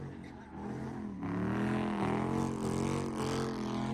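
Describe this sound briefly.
Car engine revving hard, its pitch climbing and falling again and again, with tire squeal as a car spins donuts and burns its tires into a cloud of smoke.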